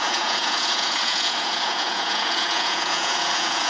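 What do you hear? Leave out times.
Steady high-pitched mechanical whirr of a bus's engine and drivetrain, heard from inside the passenger cabin, with a whine that slowly rises and falls in pitch several times.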